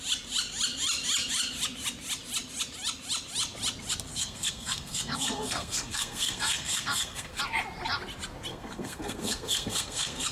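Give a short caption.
Birds chirping.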